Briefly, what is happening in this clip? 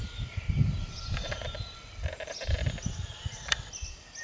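Small birds chirping with short, scattered calls, over low gusty wind rumble on the microphone.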